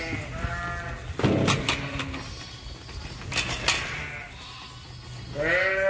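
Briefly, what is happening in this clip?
Sheep bleating.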